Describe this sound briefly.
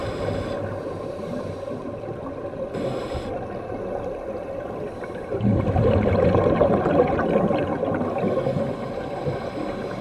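Scuba regulator exhaust bubbles heard underwater.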